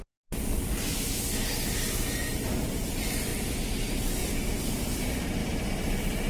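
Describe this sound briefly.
Hyundai Verna's engine running as the car creeps forward at low speed, under a loud steady hiss.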